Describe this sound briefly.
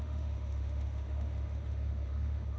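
Honda GL1500 Goldwing's flat-six engine idling steadily, a smooth low drone.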